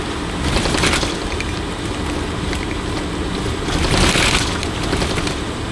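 Steady road and engine noise inside a vehicle travelling along an expressway, with two louder whooshes, about half a second in and again around three and a half to four and a half seconds in.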